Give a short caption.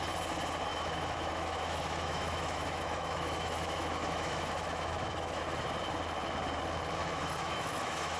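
Airbus NH90 TTH military helicopter running on the ground with its rotors turning: a steady high turbine whine over the rotor noise, unchanging throughout.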